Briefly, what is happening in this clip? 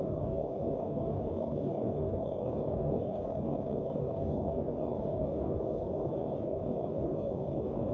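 Steady drone inside a truck's cab cruising at highway speed: engine and road noise with a few constant hums through it, unchanging throughout.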